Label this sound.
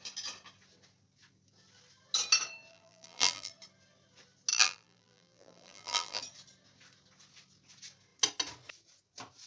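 kitchen utensils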